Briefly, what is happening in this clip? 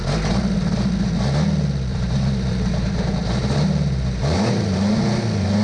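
Four-cylinder Mod 4 race car engine running while the car sits still, its revs rising and falling again and again as the throttle is blipped.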